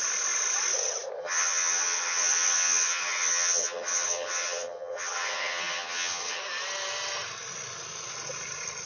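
Radio-controlled excavator's electric motors whining as the boom, arm and bucket move and the upper body swings. The pitch rises and falls with each movement, with a few brief breaks.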